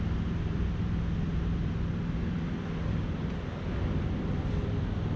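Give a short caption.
Heavy diesel truck engine running steadily, a low hum with a broad rush of noise over it.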